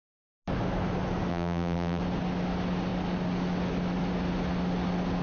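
Honda Gold Wing motorcycle on the move at a steady speed: a steady engine hum under loud wind and road noise. It cuts in abruptly just under half a second in.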